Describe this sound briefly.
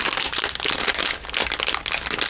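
Foil blind bag crinkling as it is handled and squeezed, in irregular bursts with brief pauses.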